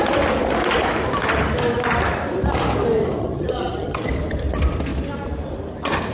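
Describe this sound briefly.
Badminton rally.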